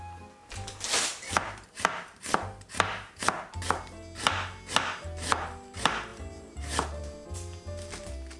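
Kitchen knife thinly slicing red cabbage and onion on a cutting board, a steady chop about twice a second that stops near the end.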